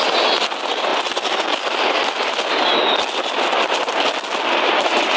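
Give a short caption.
Mascletà firecrackers going off in a dense, unbroken barrage of bangs and crackling.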